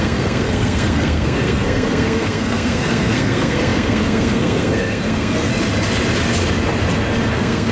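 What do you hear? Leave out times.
Double-stack intermodal freight train's well cars rolling past close by.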